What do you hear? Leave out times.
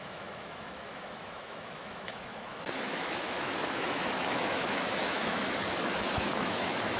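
Water pouring through a dam's gate and churning in the river below.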